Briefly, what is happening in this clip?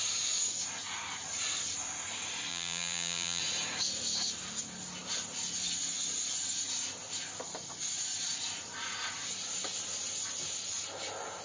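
A jet of steam from a steam cleaner's lance, blasted onto an espresso machine.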